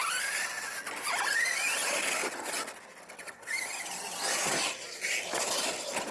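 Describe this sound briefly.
R/C monster truck's electric motor and drivetrain whining, rising and falling in pitch as the throttle is worked, with its tyres churning across loose dirt as it accelerates.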